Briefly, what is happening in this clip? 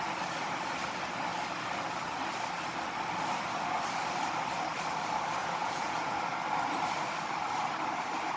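Running noise inside an MTR M-Train passenger car moving through a tunnel.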